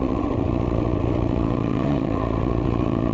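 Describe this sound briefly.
Small motorbike engine running under way. Its note holds steady for stretches.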